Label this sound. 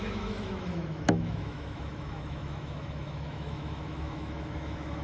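crane engine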